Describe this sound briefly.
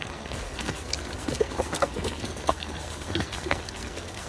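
Goat stew bubbling at a boil in a large aluminium wok.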